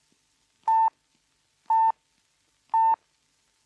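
Three sharp pips of the Post Office telephone time signal, evenly spaced about a second apart, each a short steady beep. It is the warning given every three minutes on trunk and toll calls that going on will bring an extra charge.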